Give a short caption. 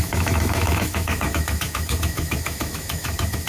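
Bubbling sugar syrup of melted Skittles, butter and sugar crackling in a frying pan as a wooden spoon beats it.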